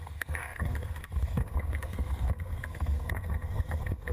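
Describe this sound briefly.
Wind buffeting the microphone of a boat-mounted camera, over the steady rush of water and repeated splashes of spray along a Cherub dinghy's hull as it sails fast downwind.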